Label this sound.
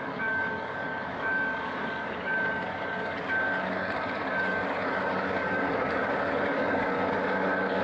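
level crossing alarm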